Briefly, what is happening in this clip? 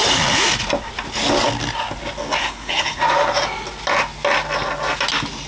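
A webbing strap is pulled through the slots of a plastic side release buckle, making a rubbing, rasping slide.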